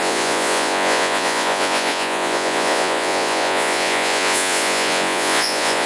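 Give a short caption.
Freight train of tank cars rolling past close by: a steady, loud noise of steel wheels running on the rails, with a clatter as the wheels pass over the rail joints.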